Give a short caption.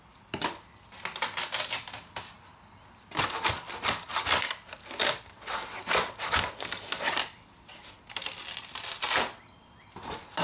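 Hammer striking a flat pry bar driven in under the wooden panels of an old cedar chest.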